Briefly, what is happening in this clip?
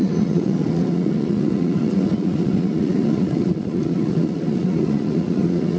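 Cabin noise of a Boeing 737-500 taxiing after landing, its CFM56 engines at idle: a steady, loud low rumble.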